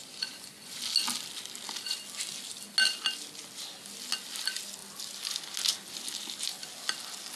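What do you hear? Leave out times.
Boiled potatoes being mashed by hand in a glass bowl: soft squishing with irregular sharp clicks as the hand knocks against the glass.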